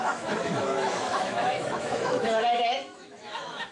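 Comedy club audience laughing and chattering, many voices overlapping, dying down about three seconds in.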